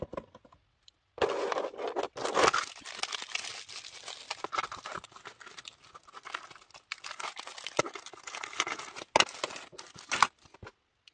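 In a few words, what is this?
plastic packaging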